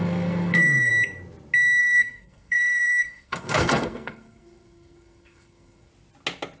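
Microwave oven finishing its cycle: the low running hum winds down about half a second in, the done signal beeps three times, then the door clatters open, with a couple of short clicks near the end.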